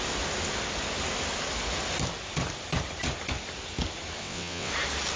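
Six sharp knocks in quick succession, starting about two seconds in and ending about two seconds later, over a steady background hiss.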